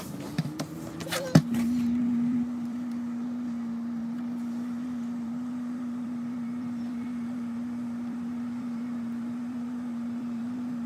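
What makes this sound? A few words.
laminator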